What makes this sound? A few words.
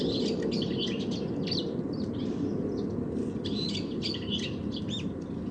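bird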